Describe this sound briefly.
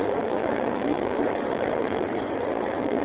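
Passenger train running along the track, heard from inside the coach as a steady rumble and rattle.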